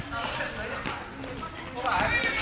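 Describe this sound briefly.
A shuttlecock is kicked back and forth in a đá cầu rally: a string of short, sharp, irregularly spaced foot strikes on the shuttlecock, with players' voices calling around them.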